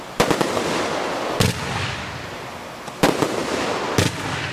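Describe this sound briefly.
A 500-gram, 27-shot consumer firework cake firing its shots.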